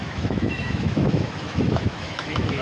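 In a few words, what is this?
animal call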